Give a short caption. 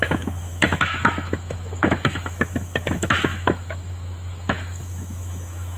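Husked coconuts knocking against each other as they are handled one by one for counting: irregular sharp knocks, sometimes two or three in quick succession.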